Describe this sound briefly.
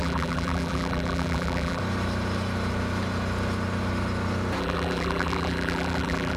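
An engine running steadily at idle, with a slow, even pulse underneath.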